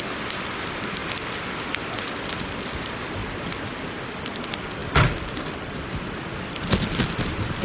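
Steady hiss of wind and sleet with small ticks of sleet striking. A heavy thump about four and a half seconds in and a cluster of thumps near the end, as the snow-laden rear hatch of a Tesla Model S is opened and slammed shut to knock the snow off.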